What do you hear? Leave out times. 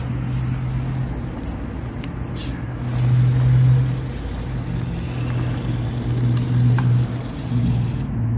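Axial SCX24 micro RC crawler's small electric motor and gears droning in stop-start spurts as it crawls over rocks, with a few sharp clicks.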